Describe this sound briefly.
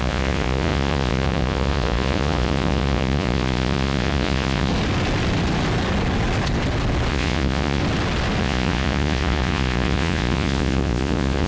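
Racing kart engine heard from an onboard camera, loud throughout, its pitch drifting up and down with the throttle, mixed with wind noise on the microphone.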